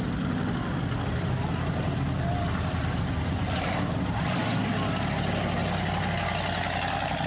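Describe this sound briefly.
Monster truck engine running loud and steady near idle, a deep continuous engine note.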